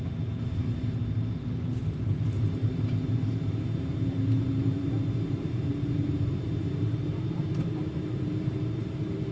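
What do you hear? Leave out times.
Boeing 787-9 Rolls-Royce Trent 1000 turbofan engine starting, heard inside the cabin: a steady low rumble with a whine slowly rising in pitch as the engine spools up.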